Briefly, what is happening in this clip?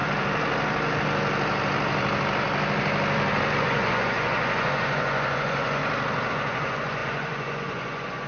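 Farm tractor engine running steadily.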